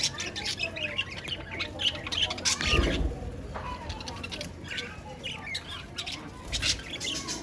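A flock of budgerigars chattering, a rapid run of harsh squawks and chirps. A brief low rumble comes about two and a half seconds in.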